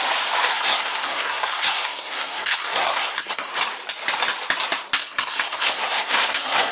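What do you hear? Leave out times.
Water splashing and sloshing, with many irregular small knocks.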